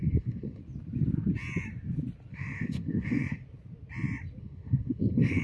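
A crow cawing five times, roughly once a second, over a low rumble.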